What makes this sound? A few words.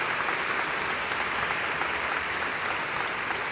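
applause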